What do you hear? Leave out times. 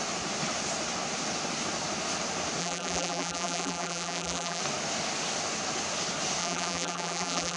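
A steady, even hiss of background noise, with no voices and no distinct events.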